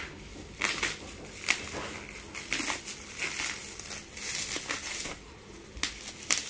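Bubble wrap crinkling and rustling as it is pulled off a boxed pen tablet, with scattered sharp crackles; the loudest come just after the start.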